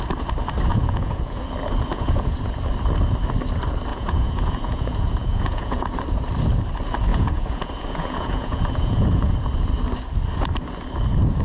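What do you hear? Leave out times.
Wind buffeting a helmet camera's microphone as a mountain bike rolls fast down a dirt forest trail, with tyres running over the dirt and a few sharp clicks from the bike.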